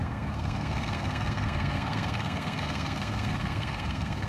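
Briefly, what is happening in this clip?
Massey Ferguson 400 combine harvester running close by, a steady mechanical drone of engine and threshing gear, mixed with a tractor engine.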